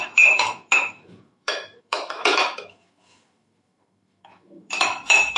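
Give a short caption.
Metal spoon beating coffee in a ceramic mug, clinking rapidly against the mug's sides. It comes in about six bursts of quick strokes with short pauses between them.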